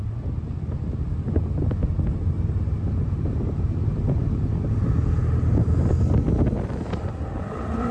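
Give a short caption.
Engine of a Corvette-based Ferrari 250 Testarossa replica pulling under acceleration, heard from the open cockpit with wind buffeting the microphone.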